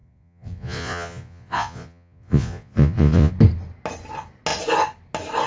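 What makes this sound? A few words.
spoon and pan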